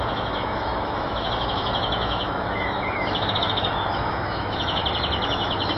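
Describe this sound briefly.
Steady outdoor background noise with a low hum, and small birds chirping with short, fast, high trills now and then.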